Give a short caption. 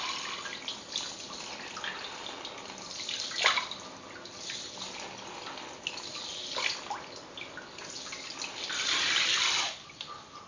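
Water from a handheld shower head rinsing wet hair and splashing into a shampoo basin.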